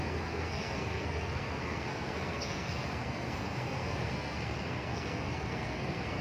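Steady rushing outdoor noise with a low hum underneath, and a few short, faint, high bird chirps.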